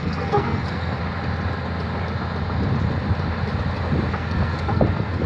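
Komatsu D155A crawler bulldozer's six-cylinder diesel engine running steadily under load as it pushes sand, growing slightly louder over the second half, with irregular clanks from the machine.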